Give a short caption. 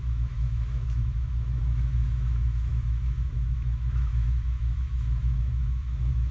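Wind buffeting the microphone: a steady low rumble with a faint hiss above it and a few faint clicks.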